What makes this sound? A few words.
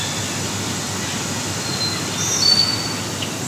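birds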